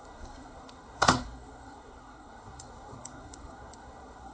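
Light clicks of calculator keys being pressed one after another, as a division is keyed in. A single brief louder noise comes about a second in, and a low steady room hum runs underneath.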